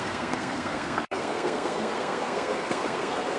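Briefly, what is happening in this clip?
A forest stream running over rocks: a steady rushing of water, broken by three brief dropouts at edit cuts.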